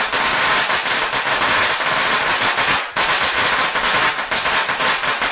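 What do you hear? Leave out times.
High-voltage plasma spark discharging from a spark plug in a plasma (water spark plug) ignition circuit, driven wide open at about 120 volts: a loud, rapid, continuous crackle of snapping sparks.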